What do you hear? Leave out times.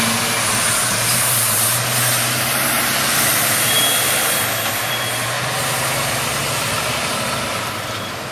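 International semi tractor's diesel engine pulling a trailer away and accelerating.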